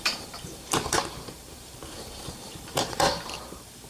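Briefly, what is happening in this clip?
Utility knife cutting and scraping into the plastic insulation of 450-ohm ladder line against a wooden block: scattered light clicks and scrapes.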